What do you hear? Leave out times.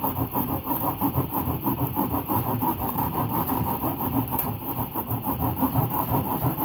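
A hand sanding block scraping back and forth over rigid blue polystyrene foam as it is shaped.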